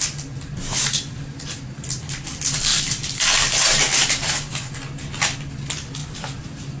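Foil wrapper of a trading-card pack crinkling and tearing as it is ripped open by hand, in irregular crackles that are loudest about three to four seconds in.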